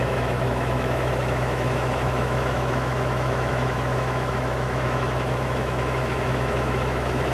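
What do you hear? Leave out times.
Tractor engine idling steadily.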